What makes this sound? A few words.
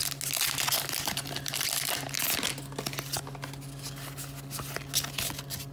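foil wrapper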